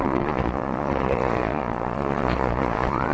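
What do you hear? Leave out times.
Wind buffeting the microphone on a Honda scooter riding at speed, over the steady drone of its engine and tyres.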